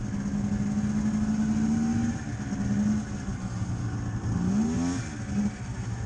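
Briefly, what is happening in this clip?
Polaris 700 snowmobile engine running under way, heard from the rider's seat.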